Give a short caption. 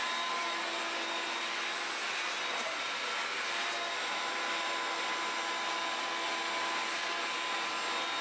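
Vacuum cleaner switched on with a brief rising whine, running steadily as its brush nozzle cleans a furnace blower wheel.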